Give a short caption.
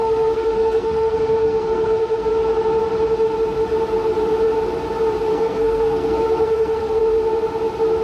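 Taichung MRT Green Line train running at a steady speed: a constant, unchanging motor and gear whine over the rumble of the wheels on the track.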